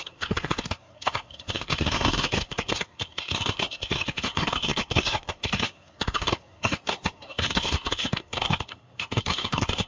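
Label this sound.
keyboard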